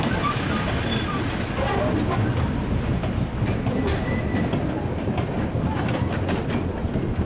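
Baguley-Drewry diesel locomotive on a narrow-gauge line passing close by with its engine running, followed by its open passenger carriages. A steady low rumble of the engine and wheels carries throughout, with irregular clicks as the wheels cross the rail joints, easing slightly near the end as the train moves away.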